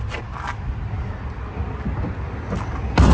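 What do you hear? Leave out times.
Rear liftgate of a 2017 Chevrolet Sonic hatchback being shut.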